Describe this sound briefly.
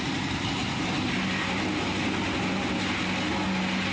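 An engine idling steadily, a constant low hum with a rough noise over it.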